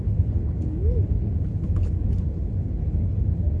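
Airliner cabin noise during descent: a steady low rumble. A short rising tone comes about a second in.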